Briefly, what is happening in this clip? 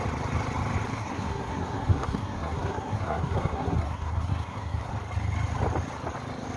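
A motor vehicle's engine running steadily, with a constant low hum under a noisy rush.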